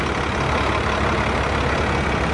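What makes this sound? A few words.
diesel engine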